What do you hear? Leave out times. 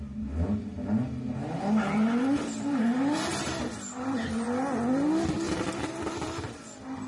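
Five-cylinder engine swapped into a Toyota Supra, revved hard again and again.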